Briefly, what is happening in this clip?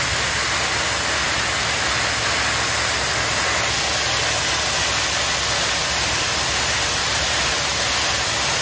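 AGI VR12 grain vacuum running steadily, a continuous rushing hiss of air and shelled corn pulled through its hose.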